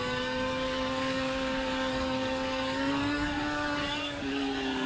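Small motor scooter's engine running at steady high revs as the scooter rides along, the pitch holding nearly level with a small drop near the end. The sound cuts off suddenly just before the end.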